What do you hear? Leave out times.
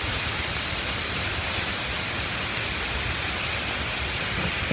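A waterfall in full flood, close by: a loud, steady rush of heavy muddy water pouring over a rock face and crashing into spray.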